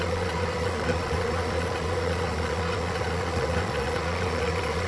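Steady low electrical hum with a faint constant tone and hiss, unchanged throughout.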